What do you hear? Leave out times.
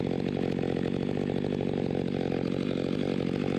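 Chainsaw engine running steadily at high revs.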